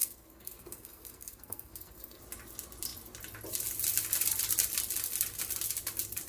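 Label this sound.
frying pan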